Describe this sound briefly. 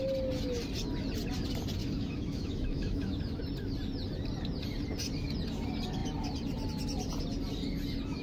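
Caged doves and other small birds: many high chirps and twitters throughout, with occasional short, low coos from the doves, over a steady low hum.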